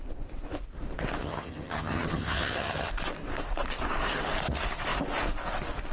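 Close crunching of freezer frost being chewed, with many sharp crackles. Around the middle comes a longer rasping stretch as a metal spoon scrapes and scoops through the loose frost in the bowl.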